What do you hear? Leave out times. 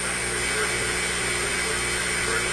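Hurricane-force wind blowing steadily through palm trees and streets, a constant noisy rush with no distinct gusts or impacts, and a faint steady hum underneath.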